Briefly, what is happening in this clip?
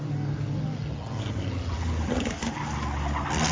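Two Formula 1800 single-seater race cars with 1.8-litre engines running past on the circuit.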